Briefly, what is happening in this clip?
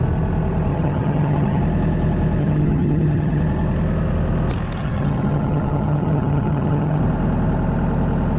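John Deere 5085E tractor's four-cylinder diesel engine running steadily.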